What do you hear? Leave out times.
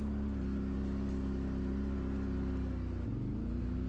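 ATV engines running and revving off-road, the engine note rising and falling with the throttle. The sound changes abruptly a few times where separate riding shots are joined.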